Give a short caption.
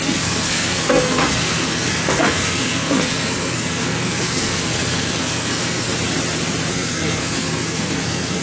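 Sliced carrots and onion sizzling steadily in a stainless-steel skillet on high heat, with a wooden spatula knocking and scraping against the pan as the vegetables are tossed.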